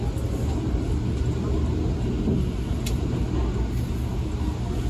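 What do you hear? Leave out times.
Nankai 50000-series train running on the line: a steady low rumble of wheels on rail, with a few faint clicks.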